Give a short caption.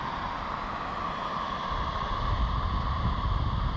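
Steady rush of a waterfall.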